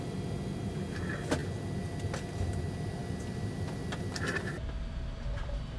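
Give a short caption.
Cordless drill with a socket running in bursts, driving the lock nuts onto the bed frame's wheel bolts.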